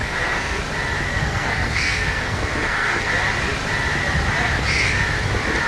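Crows cawing a couple of times, about two and five seconds in, over a steady outdoor background hiss.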